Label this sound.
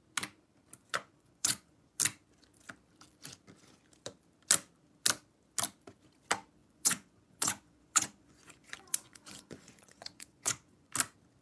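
slime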